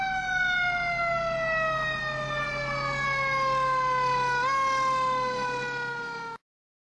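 A Federal Q mechanical siren winds up sharply in the first half-second, then coasts slowly down in pitch, with a brief bump back up about four and a half seconds in. The sound cuts off suddenly about a second before the end.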